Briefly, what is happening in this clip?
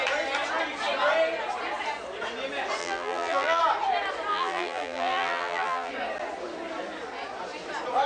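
A group of teenagers talking and laughing over one another: lively, overlapping chatter with no single clear voice.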